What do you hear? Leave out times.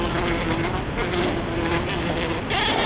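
Bumblebee buzzing steadily, its hum wavering and swooping in pitch as it flies close by.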